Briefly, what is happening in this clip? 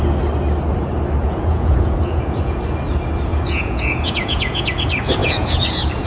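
Steady rumble of motorway traffic on the overpass above, with birds chirping over it.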